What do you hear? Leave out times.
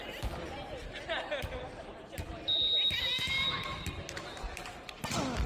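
Volleyball rally: repeated sharp smacks of the ball off players' hands and arms, including a serve and a spike.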